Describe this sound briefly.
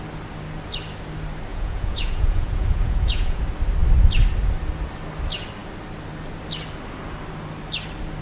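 Eurasian tree sparrow chirping.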